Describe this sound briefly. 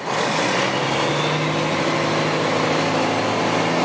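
2001 Mack CH613 tractor's diesel engine running: idling.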